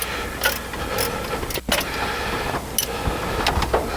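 Hand ratchet clicking and metal tools clinking against the engine as a long alternator mounting bolt is worked out, the bolt binding as it turns. Irregular sharp metallic clicks, the sharpest one about three seconds in.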